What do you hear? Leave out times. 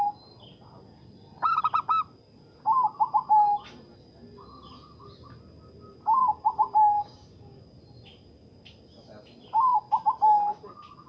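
Zebra dove (perkutut) cooing.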